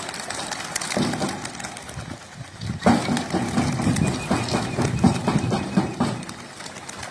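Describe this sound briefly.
A flock of young racing pigeons taking off from their loft and flying round: a clatter of many wings flapping, coming in several long bursts with short lulls.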